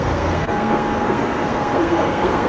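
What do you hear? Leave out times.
Street ambience, steady and fairly loud: road traffic with a noisy haze and a faint steady hum.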